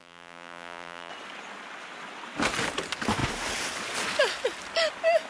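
A rushing, water-like noise that swells up, grows louder about halfway through with a few sharp knocks, then carries on under several short calls that slide in pitch near the end.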